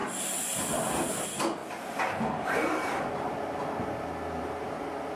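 Haas VF-2 CNC vertical mill between operations, changing to a spot drill: a sharp hiss of air lasting about a second near the start, a few short mechanical clunks and whirs, then a steady low spindle hum from about four seconds in as the drill is brought down to the part.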